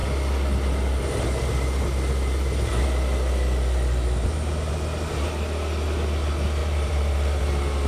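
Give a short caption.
BMW K1100LT's inline-four engine running under way at road speed, a steady drone with wind rush over it and a thin high whine, its pitch and load shifting a few times with throttle and gear changes.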